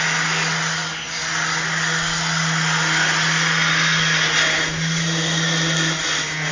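Woodshop machinery running: a steady low hum under an even hiss, with a brief dip in level about half a second in.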